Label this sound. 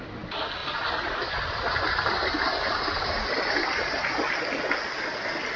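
falling water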